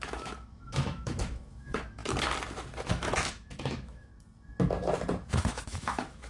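A plastic pouch crinkling and rustling in the hands in irregular bursts as small tools are packed back into it.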